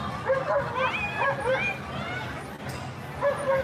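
A small dog yipping and barking in short, high, repeated calls among people's voices.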